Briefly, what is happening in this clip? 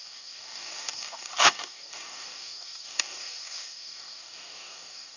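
Wind and water noise on a small fishing boat, with a low steady hum from the electric trolling motor.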